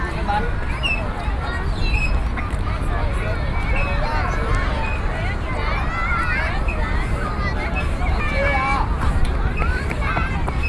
DaJia Riverside Park, Taipei City - Children play area
Children play area, Holiday, Sunny mild weather, Binaural recordings, Zoom H4n+ Soundman OKM II
Taipei City, Taiwan, 16 February 2014